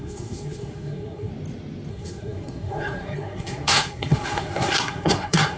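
A spoon knocking and scraping against the sides of a plastic tub as it mixes and presses a mashed chickpea mixture: sharp clacks about three a second that begin about four seconds in, over a steady low hum.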